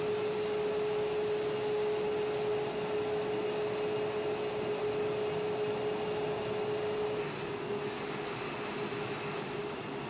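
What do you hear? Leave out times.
F-22 Raptor's Pratt & Whitney F119 turbofan engines running on the ground: a steady rush of jet noise with a high, even whine.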